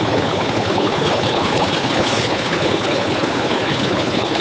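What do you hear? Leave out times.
Steady, even rushing background noise with no speech, like running water or wind.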